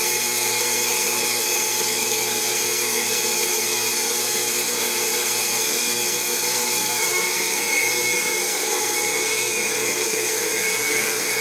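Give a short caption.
Thunderbolt 1000 siren rotator's electric motor running steadily on 220 volts, turning the rotating assembly through belts, pulleys and gears: an even, unchanging hum and whine.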